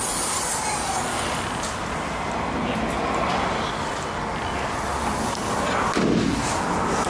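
Steady background noise with one loud thump about six seconds in.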